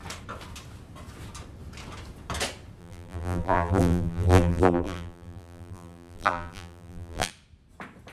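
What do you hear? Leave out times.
Wooden knocks and thumps from lumber being handled: roof trusses and boards being shifted and set against the wall framing.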